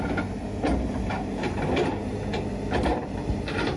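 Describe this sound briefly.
Komatsu PC350LC hydraulic excavator's diesel engine running steadily as the bucket digs into a pit face, with frequent irregular clanks and knocks of rock and soil against the steel bucket.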